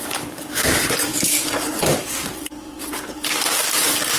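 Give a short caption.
A cardboard shipping box being opened by hand: a blade slitting the packing tape, the flaps scraping and folding back, and packing material rustling and crinkling inside.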